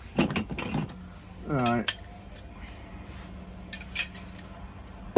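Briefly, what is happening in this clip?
Irregular metallic clicks and clinks of hand tools on metal plumbing fittings, coming in several short clusters.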